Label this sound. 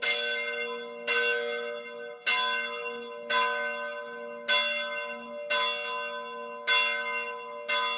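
church bell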